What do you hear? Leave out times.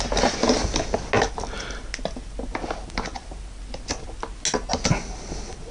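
Scissors snipping the thin clear plastic ties that fasten an action figure into its box, amid light clicks and rustling from handling the plastic figure and packaging. Scattered small clicks.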